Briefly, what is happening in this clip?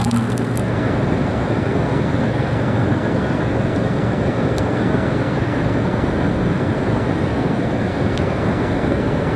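A pickup truck with a snowplow passing by on a slushy road.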